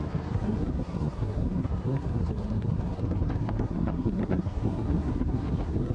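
Heavy, steady wind buffeting the microphone of a camera on a motorcycle riding at speed, with the motorcycle's engine running underneath.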